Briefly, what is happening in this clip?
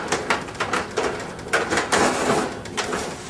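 Single-glazed wooden window sash knocking and scraping in its compression jamb liners as it is pressed free and tilted forward: a run of clicks and rubbing.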